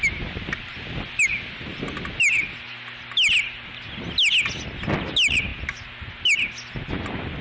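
Ospreys giving their alert call: a short, sharp, falling note, often doubled, repeated about once a second, seven times. Wind buffets the microphone with a rumble underneath.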